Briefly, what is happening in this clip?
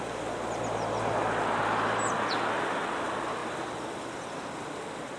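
Outdoor pond ambience: mallard ducks quacking and small birds chirping in short high notes throughout.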